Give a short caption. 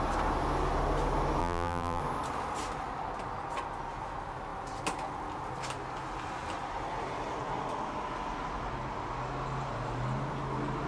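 Passenger elevator running.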